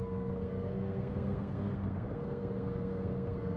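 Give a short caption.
2021 Yamaha XSR900's inline three-cylinder engine running at a steady highway cruise, heard from the rider's seat over rushing wind. The engine note holds steady, with a couple of brief breaks.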